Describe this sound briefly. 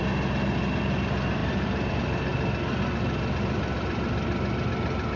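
Farm tractor's diesel engine running steadily under load as it powers a PTO-driven flail mower cutting brush, its low engine note shifting several times.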